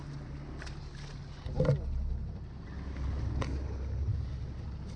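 Motorboat engines running close together: a steady engine hum, then about two seconds in a louder, deeper engine rumble as a water taxi turns in tight alongside an inflatable dinghy in a near-collision, with a few knocks.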